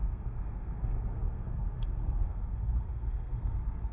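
Rebuilt Ford 4.6-litre V8 and road noise heard from inside a Grand Marquis cabin while cruising: a steady low rumble, with a light click about one and a half seconds in.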